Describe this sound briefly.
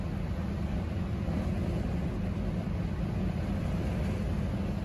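Steady low rumble of wind, tyre and engine noise heard from inside a 1973 Ford Mustang convertible cruising at highway speed.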